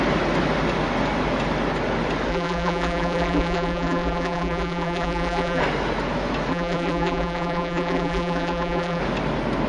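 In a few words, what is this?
car interior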